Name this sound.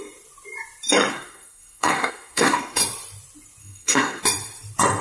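ladle and pot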